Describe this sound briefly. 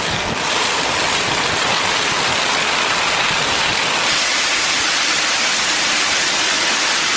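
Steady rushing hiss of a fire hose stream spraying from a high-rise nozzle.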